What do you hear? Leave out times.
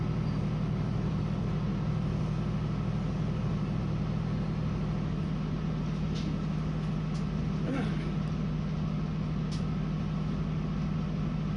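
Cabin sound of a CAF Class 3000 diesel multiple unit pulling out of a station and gathering speed: a steady low drone from the underfloor diesel engine and transmission.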